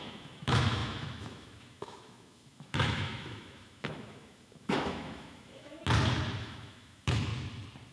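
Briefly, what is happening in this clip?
A basketball thudding in an echoing gymnasium: bouncing on the hardwood floor, hitting the rim and being caught.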